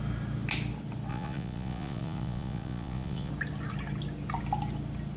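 Milk pouring from a plastic jug into a glass, the glass filling, with a sharp click about half a second in. A steady low hum runs underneath.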